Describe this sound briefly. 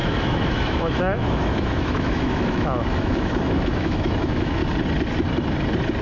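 KTM two-stroke dirt bike engine running under way on a dirt trail, its pitch rising and falling with the throttle.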